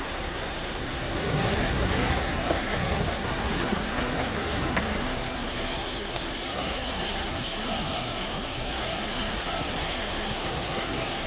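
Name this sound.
wind and rain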